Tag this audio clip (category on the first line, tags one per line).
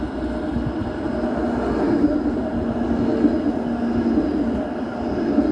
Sound effects > Vehicles
moderate-speed
passing-by
tram
embedded-track
Tampere